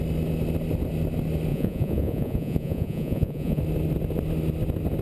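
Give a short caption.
BMW R75 airhead flat-twin motorcycle engine running under way at a steady cruise, with wind rush.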